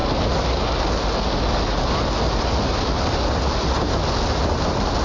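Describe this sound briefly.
Strong wind buffeting the microphone, a loud, steady deep rumble with hiss above it, over the noise of a car driving slowly.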